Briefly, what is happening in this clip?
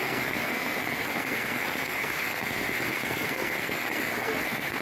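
Heavy rain falling steadily and evenly, hitting the umbrella held just overhead as well as the surrounding foliage and muddy path.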